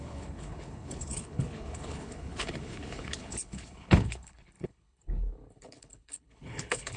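Metallic jingling, clicks and rustling close to the microphone inside a moving car, over the low hum of the car on the road. A sharp knock comes about four seconds in, followed by a second of near silence.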